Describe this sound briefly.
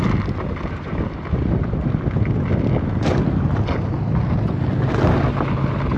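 A car driving over lake ice: a steady low drone of engine and tyres under heavy wind rush on the microphone, with a few small clicks.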